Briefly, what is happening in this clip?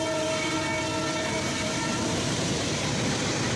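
Norfolk Southern diesel freight locomotive's multi-chime horn sounding a series of long blasts with one short one, the pattern of a grade-crossing signal, over the rumble of the approaching engines. After the lead locomotive passes, freight cars roll by with a steady clatter of wheels on rail.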